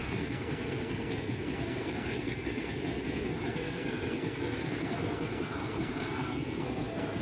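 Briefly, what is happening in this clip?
Freight train of open steel wagons rolling past close by: a steady loud rumble with the clatter of wheels over rail joints.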